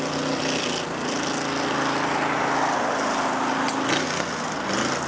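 Car engine running at a steady speed on the street, with a rush of exhaust and road noise that swells through the middle and a couple of sharp clicks near the end.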